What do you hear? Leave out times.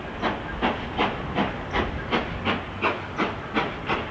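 GWR King class four-cylinder 4-6-0 steam locomotive No. 6024 King Edward I starting away with a heavy train.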